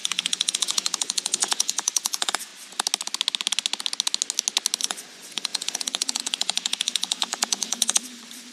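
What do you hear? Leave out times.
Knife chopping and carving into a sycamore stick being shaped into a bow-drill spindle.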